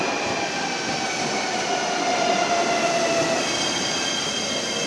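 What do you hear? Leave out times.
JR Shikoku 7200 series electric train running in alongside the platform, its sound swelling as it nears.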